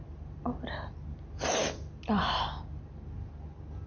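A woman sneezing once, sharply, about two seconds in, set off by sniffing ground black pepper. A quick breath in comes about a second before it, and a second, breathier burst follows straight after.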